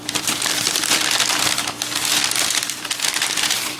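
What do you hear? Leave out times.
Crumpled newspaper packing being pulled out of a styrofoam-lined shipping box.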